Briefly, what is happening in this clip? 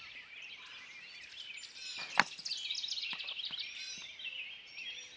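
Dense chorus of songbirds singing and chirping, with a couple of sharp clicks.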